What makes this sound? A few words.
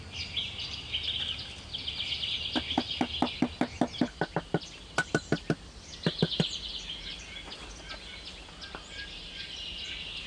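wood tapping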